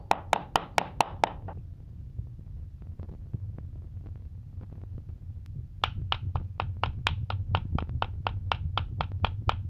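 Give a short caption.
Cleaver chopping raw beef on a wooden board to mince it.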